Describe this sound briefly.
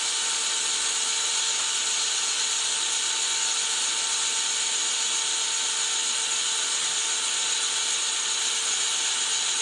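Metal lathe running a long power-fed turning pass along a bar held between centres. It makes a steady mechanical whir with several constant whining tones and cutting noise, unchanged throughout.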